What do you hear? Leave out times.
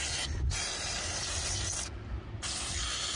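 WD-40 aerosol can sprayed over an engine's spark plugs, leads and carburettor.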